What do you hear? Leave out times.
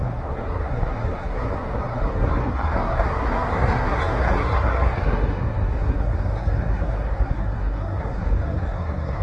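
A car driving: steady engine and tyre rumble with wind noise.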